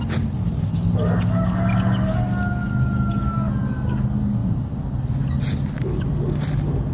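A rooster crowing once, starting about a second in: one long drawn-out call lasting a couple of seconds. It sits over a steady low hum that shifts pitch slightly about four and a half seconds in.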